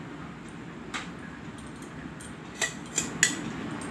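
Stainless-steel kitchen utensils clinking, a steel spoon against a steel plate: one light clink about a second in, then three sharper, ringing clinks close together near the end.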